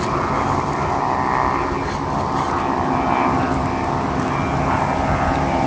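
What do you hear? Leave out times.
A kite's hummer bow (giăng) droning steadily in strong wind: a buzzing hum with many overtones.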